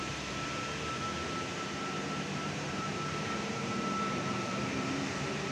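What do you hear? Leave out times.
Sydney Trains V set double-deck intercity electric train running past.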